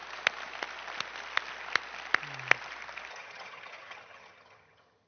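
Applause from a large seated crowd, with one person's sharp claps close to the microphone standing out at about three a second. The close clapping stops about two and a half seconds in, and the crowd's applause dies away soon after.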